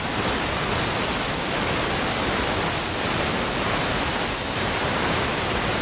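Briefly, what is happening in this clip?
Compressed-air blow nozzle blasting sanding dust off a carved wooden sign.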